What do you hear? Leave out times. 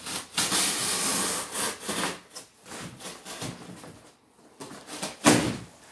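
Packing tape being peeled off a cardboard box.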